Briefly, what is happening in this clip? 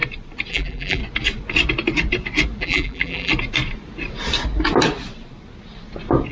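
Small metal washers and nuts clicking and tapping as they are handled and fitted onto the exhaust muffler studs of a Stihl chainsaw.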